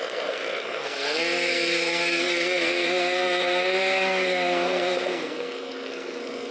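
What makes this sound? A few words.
chainsaw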